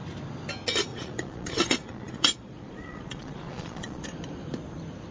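Metal lid clinking and tapping against a stainless steel cook pot as it is fitted on. There are several sharp clinks in the first two and a half seconds, the loudest at the end of them, then only a few faint taps.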